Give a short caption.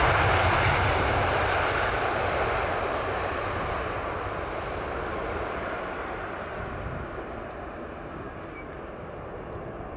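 Boeing 777-200 jet airliner landing.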